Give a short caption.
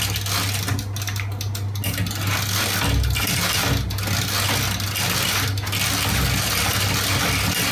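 Homemade flywheel mechanism with bicycle chain and sprockets running, a fast rattling clatter of chain, springs and linkages over a steady low hum.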